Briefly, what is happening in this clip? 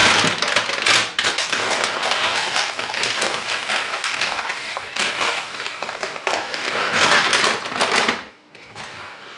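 Breakfast being made by hand: long stretches of loud plastic-bag rustling.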